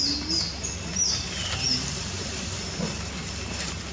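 Forest ambience: several short, high, sliding chirps in the first second and a half, over a steady thin high drone of insects.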